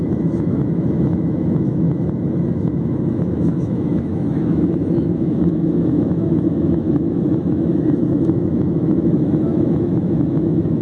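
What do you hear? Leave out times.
Steady jet airliner cabin noise in flight: engine and airflow drone heard from a window seat, even and unchanging.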